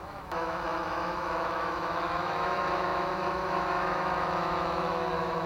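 Bayangtoys X21 quadcopter drone's propellers buzzing overhead: a steady whir of several tones that starts abruptly about half a second in and grows slightly louder as the drone comes lower.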